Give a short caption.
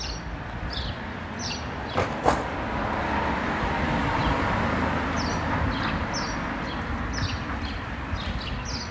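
Outdoor street sound.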